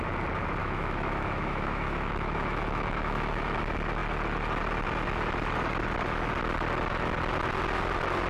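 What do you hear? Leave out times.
Engine of a moving vehicle running steadily under a heavy rush of wind and road noise on an on-board camera's microphone. The engine note shifts in steps a few times.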